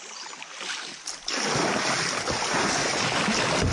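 Water lapping around a kayak on a river, with wind on the microphone. It grows louder about one and a half seconds in, and there is a dull thump near the end.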